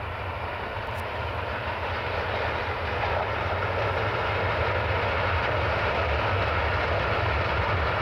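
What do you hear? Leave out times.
060-DA (LDE2100) diesel-electric locomotive's Sulzer engine working under load as it hauls a freight train.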